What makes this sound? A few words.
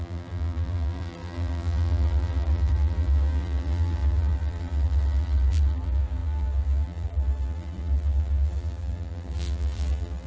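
freight train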